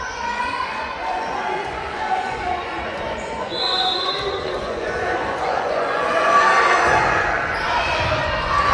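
Volleyball rally in an echoing gymnasium: many spectators' and players' voices with the knocks of the ball being hit, the voices swelling in the second half. A short high steady tone sounds about three and a half seconds in.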